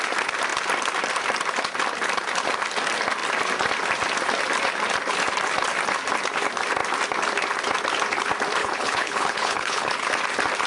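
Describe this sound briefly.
Large crowd applauding steadily in a welcoming ovation.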